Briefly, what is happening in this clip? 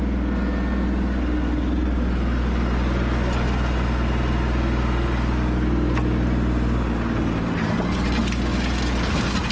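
New Holland TC33 compact tractor's diesel engine running steadily under load while driving a County Line 5-foot PTO rototiller whose tines grind up weeds and soil.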